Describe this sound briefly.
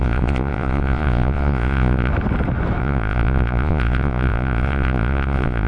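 Steady rush of wind buffeting a bike-mounted action camera's microphone while riding a road bike, mixed with the bike's running noise on the road and a few light knocks.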